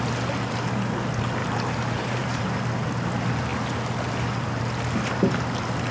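Steady outdoor shoreline ambience of a light breeze and lapping water, with a low steady hum underneath and one soft knock about five and a half seconds in.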